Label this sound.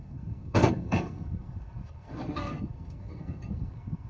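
knock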